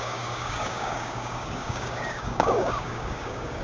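Small waves washing up on the beach with a steady rush of surf and wind on the microphone. A brief high-pitched cry comes about two and a half seconds in.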